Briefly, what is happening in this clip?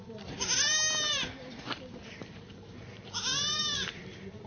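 Young goats or sheep bleating.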